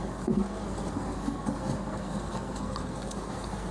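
Hamsters lapping cola from a ceramic dish, a soft patter of small wet ticks, with one sharp knock about half a second in.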